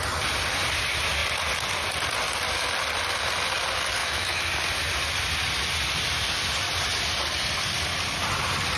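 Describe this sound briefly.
Several battery-powered Plarail toy trains running at once on blue plastic track: a steady rattling whir of small motors and plastic wheels on the rails, growing louder and softer in stretches.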